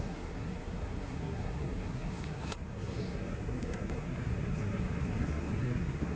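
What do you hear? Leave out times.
A steady machine hum over a low rumble.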